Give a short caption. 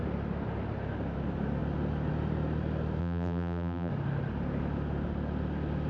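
Honda Navi mini motorbike's small single-cylinder engine running steadily on the move, over a steady rushing noise.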